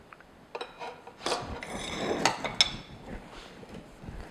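Stainless steel stand-mixer bowl being unlocked and lifted off the mixer: a few light clicks, then metal clinking and rubbing for about a second and a half, then softer handling noises.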